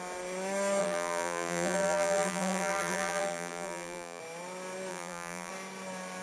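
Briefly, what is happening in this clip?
Small RC foam 3D plane hovering nose-up on its propeller.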